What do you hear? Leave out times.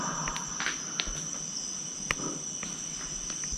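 Night insects chirring steadily in a high, even tone.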